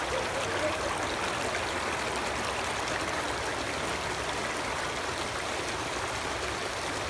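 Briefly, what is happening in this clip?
Water from a broken water main boiling up through the road surface and rushing across the flooded street, a steady gushing.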